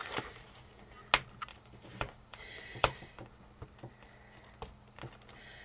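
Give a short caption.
Tape being picked at and peeled off the taped end of a shipping tube with fingernails: faint scratching and rustling with scattered light clicks and taps.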